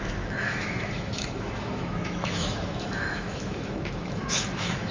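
Close-miked wet eating sounds of people eating rice and curry by hand: chewing, and short moist lip smacks and mouth clicks, with a louder run of smacks about four and a half seconds in.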